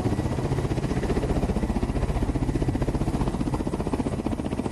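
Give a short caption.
Kamov Ka-52 Alligator coaxial-rotor attack helicopter running on the ground, its rotor blades beating in a rapid, steady rhythm over the turbine noise.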